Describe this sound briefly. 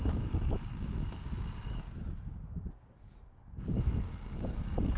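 Electric fillet knife running as it cuts perch fillets, its motor giving a steady whine over the rough buzz of the blades.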